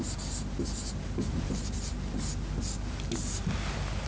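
Chalk writing on a chalkboard: a series of faint, short scratching strokes and light taps as the letters and number are written.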